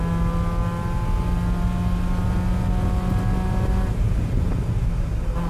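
Race car engine heard from inside the cabin, held at high revs of about 5,000–5,500 rpm under throttle, its pitch creeping up. About three and a half seconds in, the engine note drops away as the driver lifts off, and it comes back on throttle near the end, over steady low road and wind rumble.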